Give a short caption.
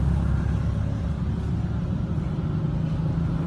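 A motor vehicle engine running at a steady low hum.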